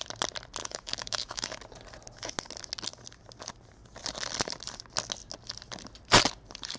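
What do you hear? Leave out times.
Foil wrapper of a Panini Prizm basketball hobby pack crinkling and being torn open by hand. The crackling comes in uneven bursts.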